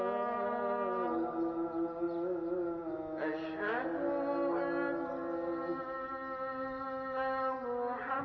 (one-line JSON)
{"title": "Jaww, Bahreïn - Mosquées de Jaww - Bahrain - appel à la prière de 18h28", "date": "2021-06-06 18:28:00", "description": "Mosquées de Jaww - Bahrain - appel à la prière de 18h28\nEnregistrement de l'appel à la prière des 2 mosquées de la ville.", "latitude": "26.00", "longitude": "50.62", "altitude": "7", "timezone": "Asia/Bahrain"}